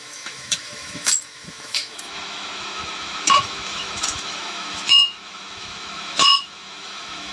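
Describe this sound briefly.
Hammer blows on a red-hot iron bar on an anvil.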